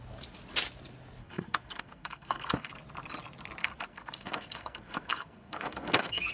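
A ring of keys jangling and clicking as a key is worked into a front-door deadbolt lock: a run of small metallic clicks, with sharp louder clicks about a second in and about six seconds in.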